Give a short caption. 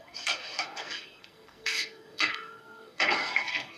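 Stainless steel plate lid on a pan of boiling soup, clinking and rattling in irregular bursts.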